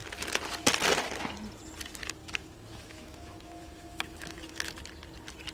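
Plastic snack bag crinkling in a brief burst about a second in, followed by faint scattered clicks and crackles.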